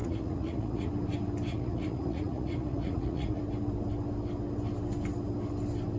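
Keys on a System76 Oryx Pro laptop keyboard pressed in an irregular string of light clicks, about three a second, over a steady low hum.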